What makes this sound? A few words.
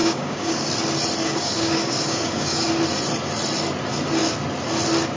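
wood lathe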